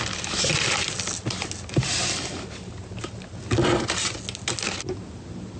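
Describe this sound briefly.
Paper and sticker sheet crinkling and rustling as a sticker is peeled from its backing and handled, in several short bouts.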